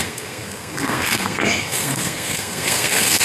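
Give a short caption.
Plastic bag and paper food wrapping crinkling and rustling on and off as hands handle it, faint and irregular.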